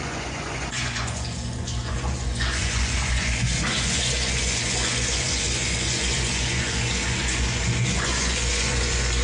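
Water running from a tap into a sink basin, growing louder, with a few brief splashes as hands scoop it.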